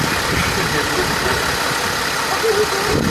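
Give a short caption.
Engine of a parked emergency van idling steadily.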